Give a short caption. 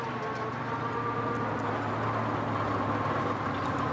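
Diesel engine of a hay boom truck running steadily, its pitch drifting gently up and down as the boom works.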